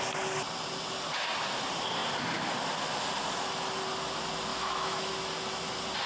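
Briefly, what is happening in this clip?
A steady single-pitched hum under faint room noise, with scattered knocks and clicks.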